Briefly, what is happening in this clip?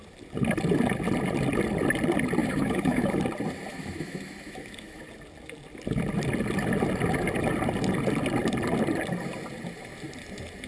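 Scuba diver's breathing heard underwater.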